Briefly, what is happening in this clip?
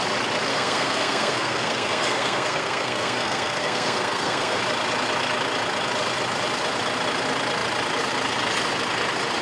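DAF tractor unit's diesel engine running steadily at low revs while the truck manoeuvres slowly.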